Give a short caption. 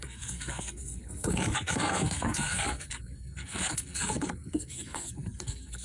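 Thick paper handled close up: an envelope and its booklet rustling as they are picked up and leafed through, in several bursts.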